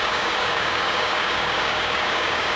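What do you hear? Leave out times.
HB-E300 hybrid railcar's diesel engine-generator running steadily at idle while the train stands at the platform.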